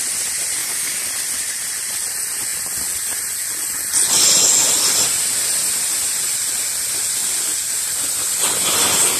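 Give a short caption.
Masala-coated sea fish frying in hot oil on a black iron griddle.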